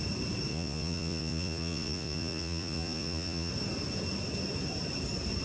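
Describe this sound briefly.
Steady high-pitched insect drone, such as cicadas, holding one unchanging tone without a break, over a constant low rumble of background noise.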